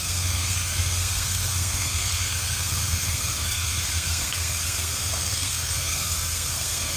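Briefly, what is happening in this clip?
Steady background hiss with a low hum underneath, broken by a few faint clicks.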